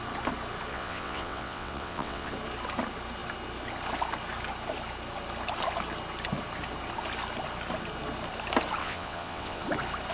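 Scattered faint knocks from a small boat on the water, then near the end a small outboard motor starts, its pitch rising as it catches and settling into a steady run.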